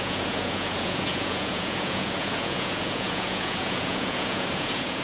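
Steady machinery noise of a plastic-packaging sorting plant: conveyor belts and sorting machines running, with a low hum under an even rushing noise. It eases off slightly near the end.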